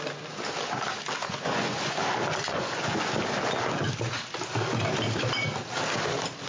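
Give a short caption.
A shovel scraping and scooping through piled kitchen trash and tipping it into a plastic trash can: continuous scraping and rattling, with clinks and crashes of bottles, jars and other hard rubbish.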